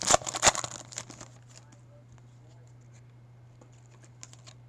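Foil wrapper of a Topps Chrome baseball card pack crinkling and tearing open for about the first second and a half, then a few faint clicks as the cards are handled, over a steady low hum.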